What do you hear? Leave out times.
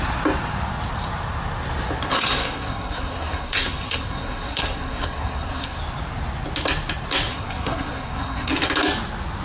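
Irregular light clicks, taps and small rattles of metal parts and hand tools as a Keihin PE28 carburetor is fitted and fastened to a small motorcycle engine's intake manifold.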